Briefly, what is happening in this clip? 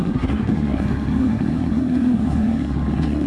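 Kawasaki Ninja ZX-10R's inline-four engine running at a steady low note.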